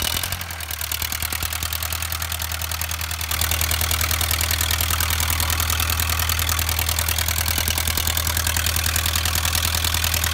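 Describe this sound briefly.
Isuzu 4BA1 four-cylinder diesel engine being started. After a long stretch of faint clicks from handling the wiring.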